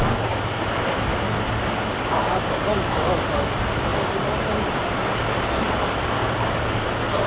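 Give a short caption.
Steady roadside food-stall ambience: a constant hiss with a low hum underneath and faint voices.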